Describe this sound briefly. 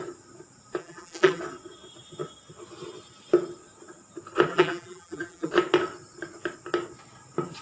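Scissors snipping small notch cuts into the seam allowance along a curved edge of fabric.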